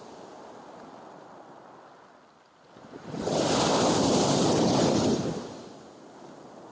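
Sea surf washing on a pebble shore, with one wave breaking loudly against a concrete pier footing about three seconds in, its rush lasting about two seconds before fading back to the steady wash.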